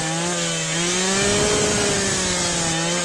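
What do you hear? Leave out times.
Two-stroke rescue cut-off saw fitted with a Bullet Blade, revving up and cutting into a car door's hardened-steel Nader pin with a steady high whine and a grinding hiss.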